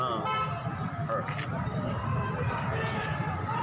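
Steady low rumble of street traffic, with scattered voices of men nearby.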